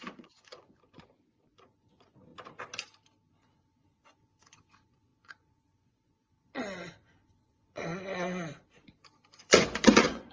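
Light clicks and rattles of a baby handling plastic toys, then two short voice-like calls, the first falling in pitch, and a brief loud burst near the end, the loudest sound.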